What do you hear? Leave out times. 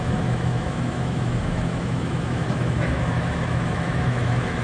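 Steady low hum of running shop machinery.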